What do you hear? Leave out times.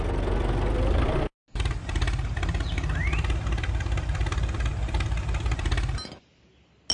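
A miniature DIY tractor's small motor running loudly in three stretches, with two short breaks.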